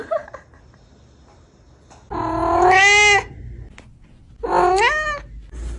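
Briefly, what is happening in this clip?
Domestic cats meowing.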